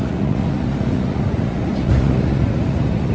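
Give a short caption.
Fully automatic Sankon fabric spreading machine running along its cutting table, a steady low rumble over the general drone of the factory floor.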